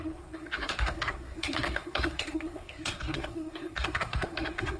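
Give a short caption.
Computer keyboard typing in several short bursts of keystrokes with brief pauses between them.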